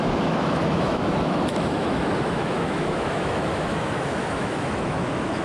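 Fast-flowing river rushing over rapids, a loud steady roar of water with no break.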